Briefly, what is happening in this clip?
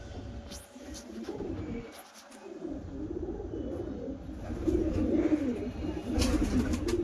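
Domestic pigeons cooing.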